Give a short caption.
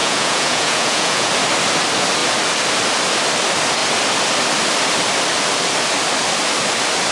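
Waterfall pouring over rock ledges: a steady, even rush of falling water.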